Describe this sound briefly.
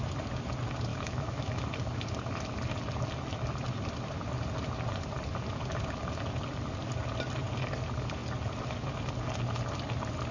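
Spicy pork backbone simmering in thick red sauce in a stainless steel pot, bubbling and popping steadily over a constant low hum.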